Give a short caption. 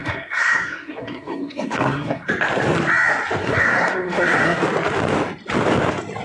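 Crow cawing: a series of short calls in two bouts.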